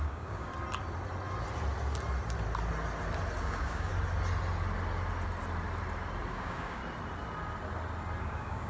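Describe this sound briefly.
Road traffic noise: a steady low rumble of passing and idling vehicles, with a few faint clicks.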